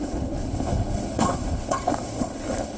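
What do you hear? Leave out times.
An enamelled steel bowl lands on the ground after being blown into the air by a firecracker.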